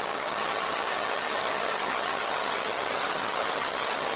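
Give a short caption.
Kubota ER470 combine harvester's diesel engine and threshing gear running under load as it cuts and takes in flattened rice.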